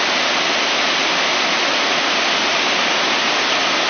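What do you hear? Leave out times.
Industrial wide-belt sanding machine running.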